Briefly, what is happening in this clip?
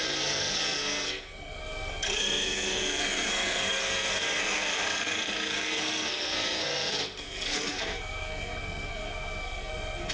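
Gouge cutting into a spinning olive-wood blank on a wood lathe, hollowing the inside of a small box.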